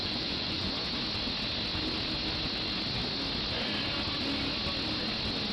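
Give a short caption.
Horror punk band playing live at full volume: distorted guitars, bass and drums blurred into a dense, unbroken wash by an overloaded recording.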